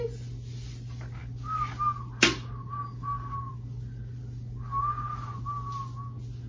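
A person whistling a tune in two short phrases, the first about one and a half seconds in and the second about four and a half seconds in, with one sharp click between them. A sung note trails off at the very start.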